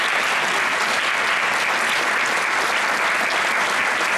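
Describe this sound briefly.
Theatre audience applauding steadily: many hands clapping in a dense, even wash for the cast's curtain call.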